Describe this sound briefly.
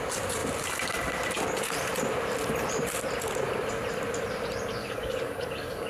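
Spot-billed pelicans taking off from water.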